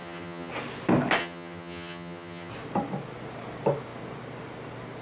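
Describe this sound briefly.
Workshop handling sounds as a metal drill-guide jig and a cordless drill are set against a guitar neck heel clamped in a vise.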